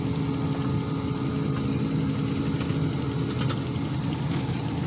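Volvo crawler excavator's diesel engine running steadily, with a couple of light clicks about three seconds in.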